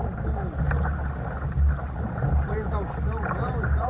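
Kayak paddling: water splashing, dripping and gurgling from the double-bladed paddle strokes and along the plastic hull, with a steady low rumble underneath.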